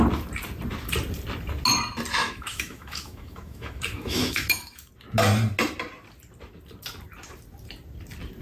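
Metal spoons and chopsticks clinking and scraping against ceramic bowls while eating: a scatter of small taps, with one brief ringing clink about two seconds in.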